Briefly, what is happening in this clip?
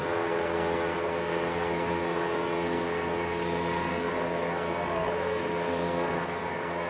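A bass boat's outboard motor running steadily at high speed, a constant multi-tone hum over the rush of water.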